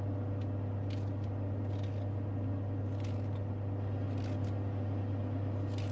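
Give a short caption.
Kitchen knife cutting green peppers and cucumber on a hard cutting board.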